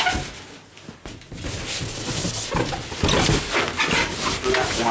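Inflated latex balloons rubbing and squeaking against each other and against hands as a tied bunch of them is handled, with short rising squeaks near the end.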